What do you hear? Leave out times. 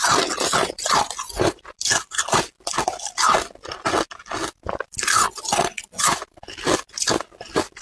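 Pink ice pieces being bitten and chewed: a dense run of sharp crunching and cracking, broken by a few short pauses.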